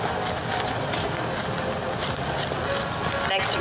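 A grey horse's hooves clopping on a hard path as it is led in hand at a walk, as irregular short knocks over background crowd chatter. A public-address voice starts near the end.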